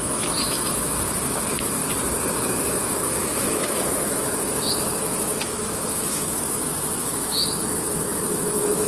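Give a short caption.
A chorus of crickets trilling continuously at a high pitch, with short bird chirps now and then.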